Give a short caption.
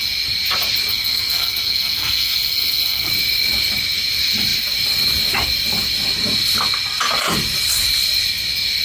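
Steady, high-pitched trilling of night insects such as crickets.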